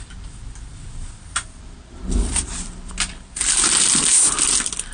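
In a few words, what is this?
plastic wrap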